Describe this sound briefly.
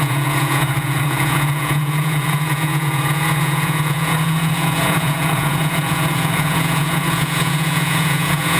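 Formula Basic single-seater race car's engine running hard at racing speed, heard onboard from just behind the driver. The engine note holds mostly steady.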